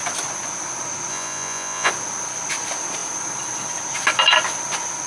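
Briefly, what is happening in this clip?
Steady high-pitched insect chirring.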